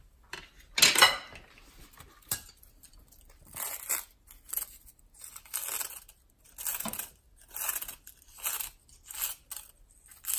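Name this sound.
frying egg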